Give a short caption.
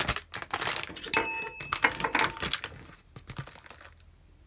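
Intermittent handling sounds.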